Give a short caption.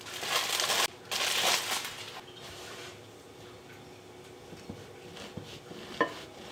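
Ceramic plates and bowls clinking and knocking as they are picked up, turned over and set back down, in a scatter of short clinks with a few louder clusters of handling.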